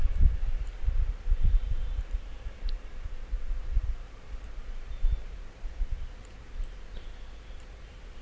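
Irregular low thumps and rustling close to the microphone, with a single sharp click about two and a half seconds in, growing fainter toward the end.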